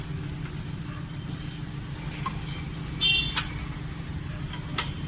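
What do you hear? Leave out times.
Irregular sharp metal clicks and knocks as a Hyundai i20 Kappa CVVT petrol engine is turned over by hand with a wrench on the crankshaft bolt, a check after setting the timing chain that no valve strikes.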